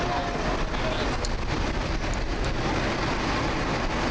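Wind buffeting the microphone in a steady, loud rumble, with brief faint voices of people walking by near the start.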